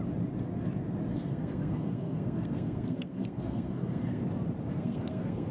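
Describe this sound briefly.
Passenger aircraft cabin noise: a steady low drone with a murmur of voices.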